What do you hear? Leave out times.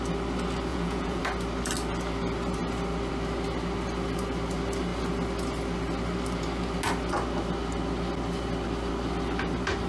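A screwdriver working screws in a sheet-metal laser housing.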